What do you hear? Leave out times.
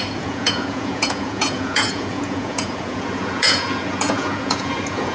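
A steel spoon clinking against a stainless steel bowl while stirring flattened rice soaked in tea: about nine irregular clinks.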